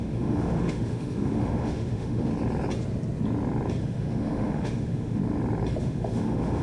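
Domestic cat purring close to the microphone, the purr swelling and easing about once a second with its breathing, with a few faint ticks.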